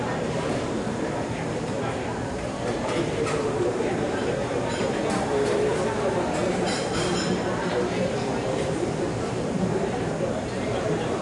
Colombian Airport Food Court Quad
Colombian Food Court in Airport Quad, Recorded with Zoom H3-VR
Ambience, Court, Crowds, Dishes, Food, Indoors, Restaurants, Walla